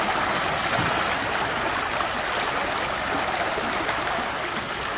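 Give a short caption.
River current running swiftly over and around rocks: a steady, unbroken rush of water.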